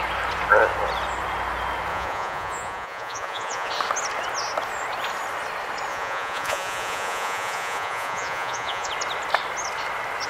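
Riverbank ambience: a steady rushing hiss with many small birds chirping. There is a brief distant voice about half a second in and a single sharp click late on.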